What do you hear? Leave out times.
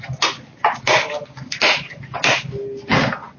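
Crackling and rustling of plastic wrapping and cardboard as a sealed trading-card box is opened and its contents handled, in a string of short sharp crackles and taps with brief pauses between them.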